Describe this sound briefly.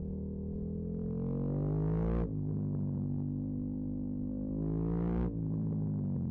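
KTM 1290 Super Duke R's 1301 cc V-twin engine accelerating hard.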